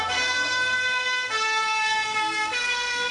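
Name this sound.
siren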